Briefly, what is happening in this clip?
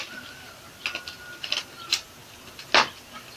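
Small wood fire crackling, scorching the bottom of a stack of wooden beehive boxes: irregular sharp pops and snaps, sometimes several in quick succession.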